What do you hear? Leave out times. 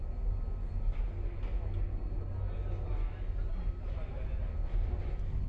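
Gondola lift station machinery running: a loud, steady low rumble with scattered knocks and clanks as the cabin is carried through the station.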